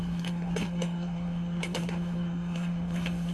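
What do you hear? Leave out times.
Scattered light clicks and taps from the gray plastic cable drum of a Ridgid K-45AF-5 drain gun as it is handled and the coiled steel cable inside is touched. A steady low hum runs underneath.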